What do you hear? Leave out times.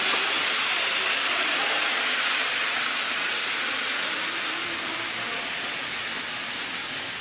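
Model W7/E7 series Shinkansen train running on a layout's viaduct track: a steady rolling hiss of wheels on rail with a faint motor hum.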